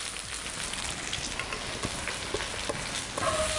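Freshly added sliced onions sizzling in hot oil in an aluminium kadai, a steady hiss dotted with small pops. A metal slotted spoon stirring them adds scrapes and knocks against the pan, and a brief steady tone comes near the end.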